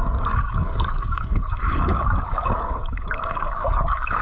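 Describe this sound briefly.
Sea water sloshing and gurgling against a camera at or under the surface, muffled, in uneven surges.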